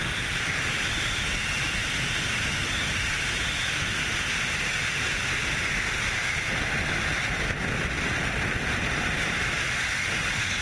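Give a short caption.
Freefall wind rushing over the camera's microphone in a steady, loud noise.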